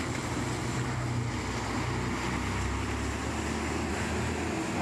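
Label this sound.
bus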